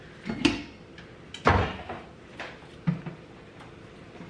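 Several knocks and clunks of a stainless-steel Instant Pot electric pressure cooker being moved and handled on a kitchen counter, the loudest about one and a half seconds in.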